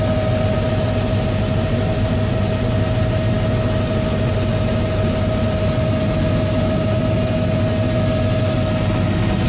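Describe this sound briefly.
Helicopter cabin noise in steady forward flight: a loud, constant drone of engine and rotors with a steady whine over it.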